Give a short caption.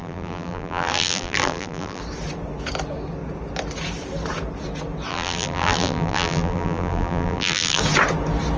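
Pages of a thick hardcover cookbook being turned by hand.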